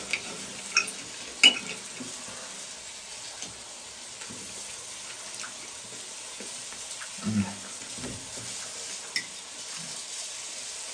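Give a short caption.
Knife and fork working on a plate as a grilled sausage is cut: scattered clicks and taps of cutlery.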